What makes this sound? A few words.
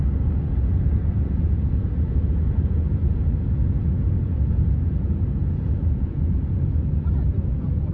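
car wind noise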